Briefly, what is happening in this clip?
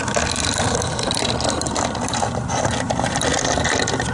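Small plastic parts of a Micro Machines playset clicking, tapping and rattling as they are handled, with a tiny toy car set down and a hinged building piece lifted and moved. Irregular sharp clicks come in busy clusters.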